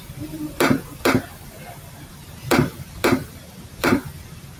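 Computer mouse clicking, six short, sharp clicks spread over the few seconds, several of them in pairs about half a second apart.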